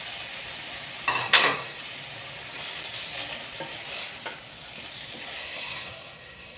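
Minced meat sizzling in a metal pot as raw potato wedges are tipped in and stirred with a wooden spatula, which scrapes against the pan. A louder burst about one and a half seconds in, then a few light knocks of the spatula.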